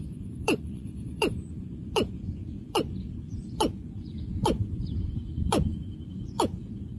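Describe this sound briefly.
Watercock calling.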